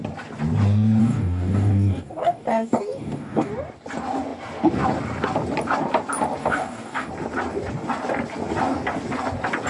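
A Jersey cow gives one low moo about half a second in, lasting about a second and a half.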